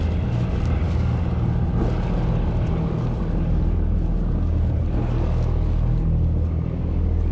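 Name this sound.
engine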